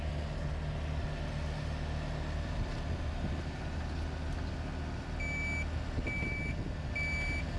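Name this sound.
diesel engine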